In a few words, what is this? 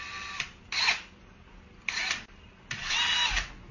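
drill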